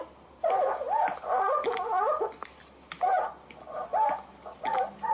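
A cat meowing in a series of short calls that rise and fall in pitch, coming in clusters with brief pauses between them.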